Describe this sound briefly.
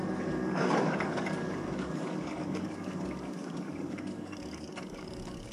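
Drag-lift machinery humming steadily, slowly fading as the rider is towed away.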